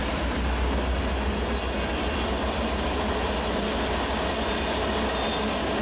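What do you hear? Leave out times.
Nathan K5HL five-chime air horn on a BNSF ES44DC diesel locomotive blowing a long blast, a short one and another long one.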